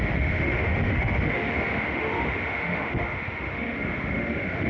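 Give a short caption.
Beach ambience: small waves washing onto the shore under a steady rush of noise, with faint voices in the background.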